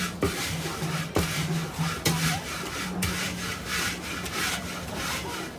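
Wooden spatula and hand scraping and turning syrup-coated puffed grains around a large metal pan, in repeated rough strokes, with sharper knocks about a half and one and a half seconds in.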